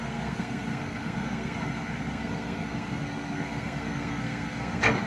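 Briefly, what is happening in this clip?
Excavator diesel engine running steadily.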